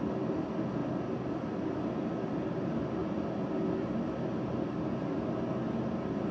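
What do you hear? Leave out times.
Steady, faint background noise, a constant hiss with a slight hum and no distinct events.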